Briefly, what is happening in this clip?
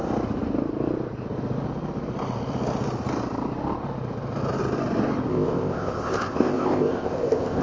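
A KTM dirt bike's engine runs steadily at idle.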